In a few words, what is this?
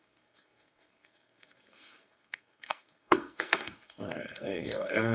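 plastic sleeve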